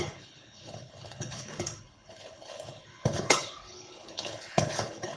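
Perforated metal ladle clinking and scraping against an aluminium pot as milk tea is stirred, scooped up and poured back, in irregular knocks with a few sharper ones about three seconds in.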